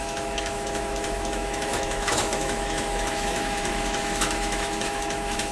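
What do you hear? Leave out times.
Office printer running: a steady mechanical whir of several tones with fine rapid ticking as a page feeds through.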